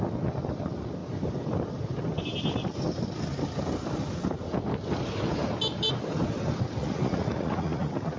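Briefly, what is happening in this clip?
Suzuki underbone motorcycle riding through town traffic: steady wind and engine noise with passing traffic, broken several times by short high-pitched horn beeps.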